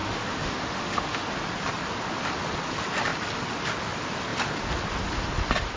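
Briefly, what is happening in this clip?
Steady rushing of a swollen, floodwater stream running fast over rocks, with scattered faint clicks and a few low gusts of wind on the microphone.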